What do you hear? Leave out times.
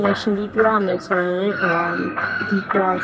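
Only speech: a young woman talking steadily in Burmese.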